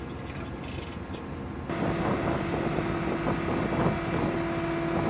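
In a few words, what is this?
crane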